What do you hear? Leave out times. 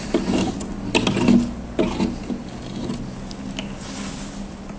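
Disposable razor blade scraping softened tape adhesive off window glass: an irregular string of short scratches and clicks. The glue, softened with dimethyl sulfoxide (Dimexide), is coming away.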